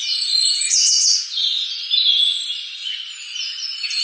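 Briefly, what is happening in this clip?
A chorus of small birds chirping and trilling, many high-pitched calls overlapping without pause.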